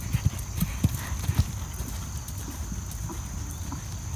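Hoofbeats of a grey horse cantering on sand arena footing: a quick run of low thuds in the first second and a half, then fainter as the horse moves away.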